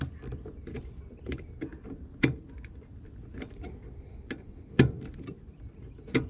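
Scattered small clicks and ticks of hand-tightened wire connections in a heat pump's control wiring being twisted snug, with a few sharper clicks spread through, the loudest about four and a half seconds in.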